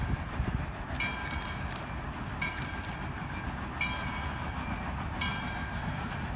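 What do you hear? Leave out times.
Steam doubleheader approaching.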